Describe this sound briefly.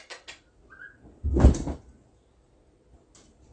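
Wet laundry being handled and shaken out.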